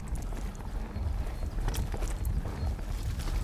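Chromag Stylus steel hardtail mountain bike riding fast down a dirt forest trail: a steady low rumble of tyres on the ground, with scattered sharp knocks and rattles as the bike goes over bumps and roots.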